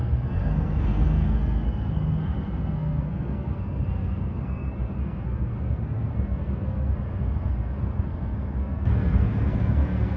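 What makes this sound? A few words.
truck engine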